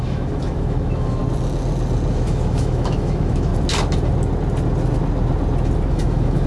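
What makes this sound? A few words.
boat engine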